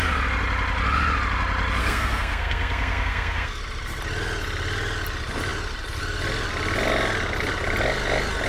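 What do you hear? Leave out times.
Motorcycle engine running while riding.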